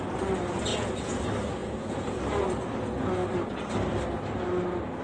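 Combine harvester's engine and machinery running steadily as the machine drives along, heard from the driver's platform.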